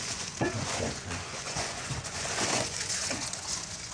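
Clear plastic wrapping crinkling and rustling as a plastic-wrapped alloy motorcycle rim is handled in its styrofoam-lined cardboard box, with one sharp knock a little over half a second in.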